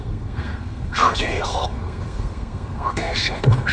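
A man's breathy, whispered vocal sounds, heard twice: once about a second in and again near the end.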